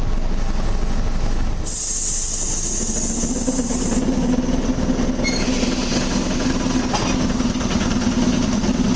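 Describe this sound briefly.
Commuter train standing with a steady rumble.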